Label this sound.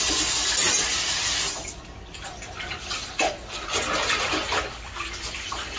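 running water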